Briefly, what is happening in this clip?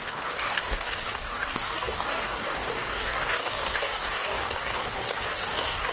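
Small woodland creek running over stones: a steady trickling, splashing flow of water.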